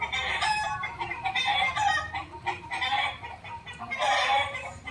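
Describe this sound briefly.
Country chickens clucking and calling over and over.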